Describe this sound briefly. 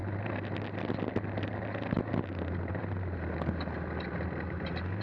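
KTM 390 Adventure's single-cylinder four-stroke engine running at low, fairly steady revs on a climbing dirt track.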